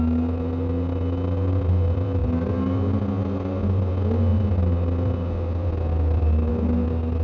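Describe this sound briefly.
Motorcycle riding sound picked up by a helmet camera.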